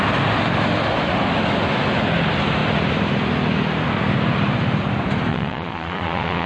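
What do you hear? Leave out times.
Steady roar of fast toll-road traffic: tyre noise and engines of passing cars and buses.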